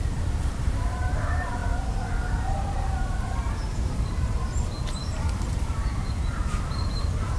Court-St.-Étienne, Belgique - Geese
In a rural place, a rooster is shouting, two runners saying hello and two geese coming to see what's happening.
Court-St.-Étienne, Belgium, 11 September 2015, 11:55